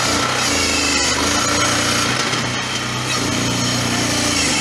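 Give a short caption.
Small engine of a homemade hydraulic backhoe running steadily while the arm lifts a heavy log.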